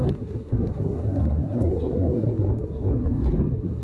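Thunder rumbling, a long, low, uneven roll during a rainstorm.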